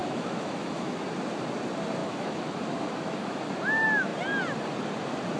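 Steady rush of ocean surf with some wind, and about four seconds in two short, high, arching calls.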